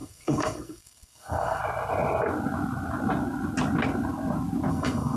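HO scale model train starting off and rolling along the track: a steady low whir and rumble of the locomotive's motor and wheels, with several sharp clicks from the cars running over the track. Before it sets off, about a second and a half of short handling clicks and one sharp tap.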